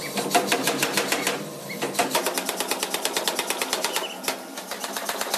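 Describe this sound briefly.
Power forging hammer striking a red-hot steel crankshaft billet.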